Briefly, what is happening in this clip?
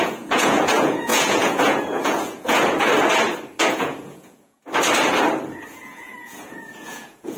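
Corrugated metal roofing sheets banging and rattling as they are worked on, in a run of loud crashes that each ring out briefly and fade. There is a pause just before the last burst.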